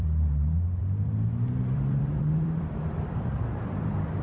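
Motor vehicle engine accelerating on the road alongside: a low engine note holds steady for about a second, rises in pitch over the next two seconds, then levels off.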